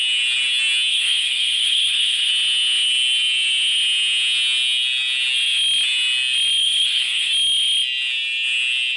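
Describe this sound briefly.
Fire alarm horns on a demonstration board sounding a loud, continuous alarm.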